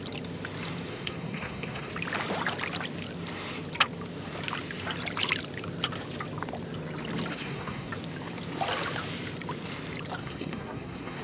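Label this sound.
kayak paddle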